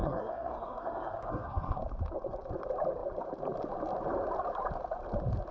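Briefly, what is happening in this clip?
Muffled water sloshing and gurgling around a camera held underwater while snorkeling, with scattered low knocks.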